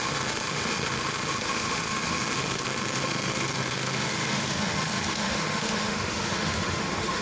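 Nuffield Universal 4 tractor's four-cylinder diesel engine running steadily, a little quieter from about five and a half seconds in.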